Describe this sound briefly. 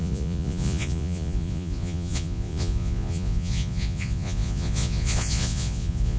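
Slime squished and pulled apart between fingers: faint scattered clicks and pops.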